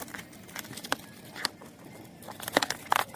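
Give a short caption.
Clear plastic shrink wrap crackling and crinkling as it is torn and peeled off an album box, with light clicks and taps of handling.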